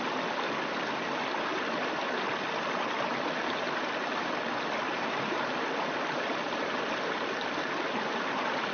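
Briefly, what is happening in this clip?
Shallow river rushing steadily over rocks in a riffle, an even, unbroken water noise.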